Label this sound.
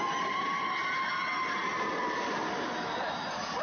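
roller coaster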